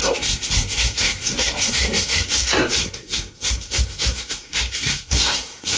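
A knife scraping and cutting into a large sturgeon in quick, rhythmic strokes, about three or four a second, as the fish is cleaned and gutted.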